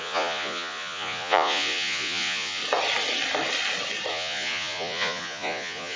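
Chopped onions and tomatoes sizzling in hot oil in a pan as a wooden spatula stirs them. There is a steady frying hiss, broken by several short knocks and scrapes of the spatula against the pan.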